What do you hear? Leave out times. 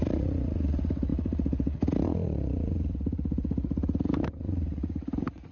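Hero XPulse 200's single-cylinder engine running through an aftermarket Akrapovic slip-on exhaust. It idles and is revved again and again with short throttle blips, each dropping back to idle.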